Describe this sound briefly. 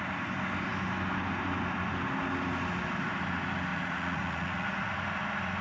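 Versatile 550 articulated tractor's Cummins QSX15 diesel running steadily under load while pulling a Väderstad TopDown cultivator through stubble, growing slightly louder as the tractor approaches.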